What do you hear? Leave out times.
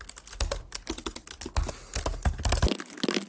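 Typing on a computer keyboard.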